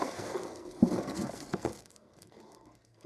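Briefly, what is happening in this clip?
Clear plastic bag wrapping a vacuum cleaner crinkling as the wrapped vacuum is lifted out of its cardboard box.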